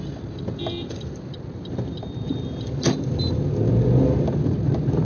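Cabin noise of a moving car: a steady low rumble of engine and tyres on the road, with a couple of sharp clicks. The rumble grows louder in the last second or so.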